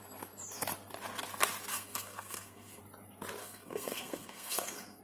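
Cardboard and paper being handled: the slide-out accessory box and its folded card insert rustling, scraping and tapping under the fingers, in irregular clicks and rustles.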